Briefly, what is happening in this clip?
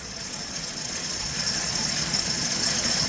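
A bicycle wheel spinning fast, giving a high-pitched whirr that grows steadily louder as it speeds up.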